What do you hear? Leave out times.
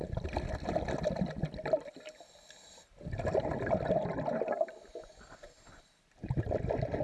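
A diver's exhaled breath bubbling out of the breathing regulator underwater, close to the microphone.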